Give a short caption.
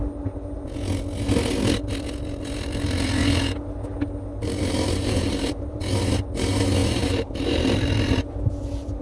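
Wood lathe running with a steady motor hum while a turning tool cuts into a spinning cherry burl and epoxy resin blank. The shavings hiss off in repeated passes with short pauses between them.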